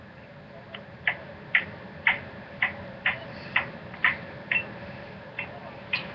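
Tortoise eating tomato: faint, clicky bites and chomps of its beak, about two a second, starting about half a second in and slightly uneven in pace.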